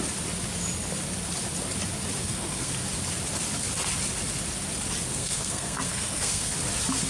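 Outdoor ambience: a steady high hiss with a few faint scattered clicks and rustles from macaques moving about and handling food in the grass.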